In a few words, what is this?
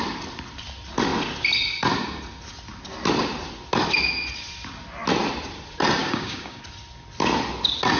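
tennis ball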